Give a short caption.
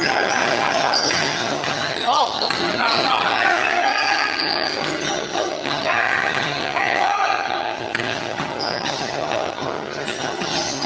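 Basketball bouncing on a hardwood gym floor during play, with players' voices calling out and the echo of a large gym hall.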